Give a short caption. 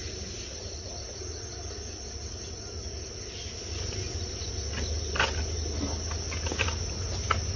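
Insects chirring steadily in thin, high, unbroken tones over a low steady rumble, with a few faint clicks.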